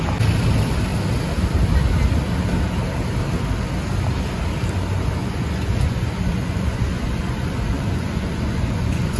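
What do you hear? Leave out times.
Urban street ambience dominated by road traffic.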